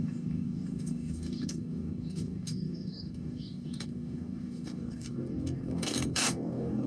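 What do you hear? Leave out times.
Hands lacing up a sneaker: small scattered clicks and rustles from the laces and shoe.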